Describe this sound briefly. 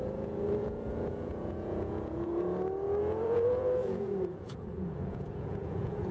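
Heffner twin-turbo Lamborghini Gallardo V10 heard from inside the cabin.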